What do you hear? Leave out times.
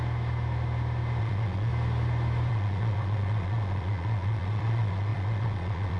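Steady drone of a single-engine light aircraft's engine and propeller in cruise, heard from inside the cockpit, a low hum with an even hiss above it.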